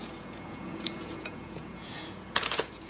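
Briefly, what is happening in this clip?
Oreo cookies being broken up by hand and added to the ice cream mixture: a few faint, scattered clicks and crackles over a quiet background.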